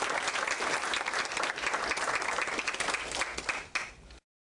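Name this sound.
applause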